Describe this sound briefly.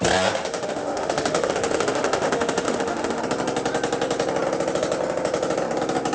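Husqvarna 372 two-stroke chainsaw, just fitted with a welded-up muffler.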